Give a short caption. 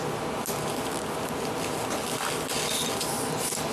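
Scattered small clicks and taps of hard plastic as the casing of a LeapFrog Tag reader pen is worked apart and its base slid off, over a steady low background hum.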